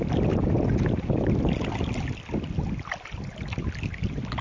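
Wind gusting over the microphone, with small waves lapping against a plastic kayak's hull; the wind eases about halfway through.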